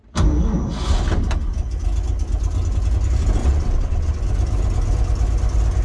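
1946 Chevy pickup's 216 inline-six cold-starting on the foot starter: it fires and catches within about a second, then runs steadily on part choke with a little throttle.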